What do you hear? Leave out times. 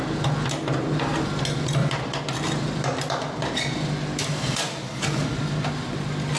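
Metal spatulas chopping and scraping on the steel plate of a rolled-ice-cream cold plate.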